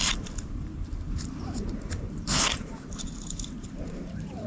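A fish hook being sharpened on a small handheld hook sharpener: a few short, faint scraping strokes, the loudest about two and a half seconds in.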